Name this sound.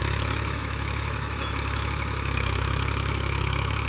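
tractor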